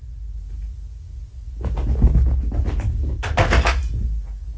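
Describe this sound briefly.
Kittens running, pouncing and tumbling on a rug-covered floor: irregular soft thumps and scuffles.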